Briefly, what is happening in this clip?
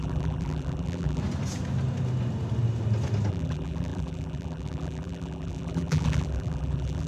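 ZiU-682G trolleybus under way, heard from inside: a steady low rumble of the running gear with a faint whine. A few sharp knocks cut through it.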